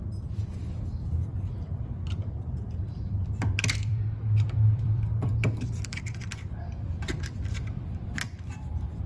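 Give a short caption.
Small metal clicks, taps and scrapes of a screwdriver working the parking-brake clip and pin on a rear brake caliper.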